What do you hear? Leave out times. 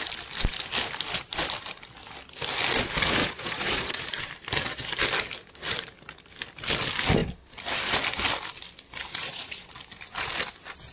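Plastic courier mailer bag crinkling and rustling as hands pull it open.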